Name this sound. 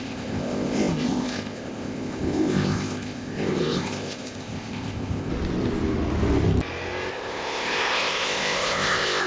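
race car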